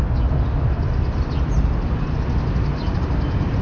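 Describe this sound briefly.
Steady low rumble of road traffic.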